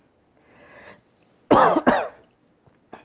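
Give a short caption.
A man coughing and breathing hard through his mouth from the burn of a Carolina Reaper hot wing.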